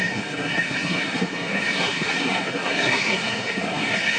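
Double-stack container freight train passing close by: a steady loud rumble and clatter of steel wheels on the rails, with a high steady squeal running over it.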